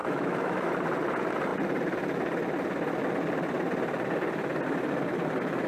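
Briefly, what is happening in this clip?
AW101 Merlin rescue helicopter hovering low overhead during a winch hoist, its rotors and engines making a loud steady roar.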